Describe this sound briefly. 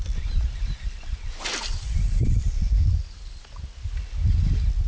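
Wind buffeting the camera microphone in uneven gusts.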